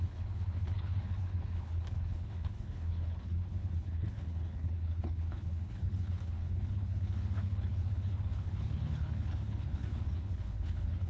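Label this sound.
car engine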